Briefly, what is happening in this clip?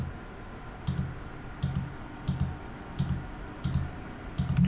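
Computer mouse clicking.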